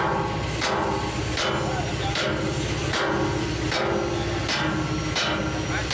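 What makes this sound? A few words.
hammer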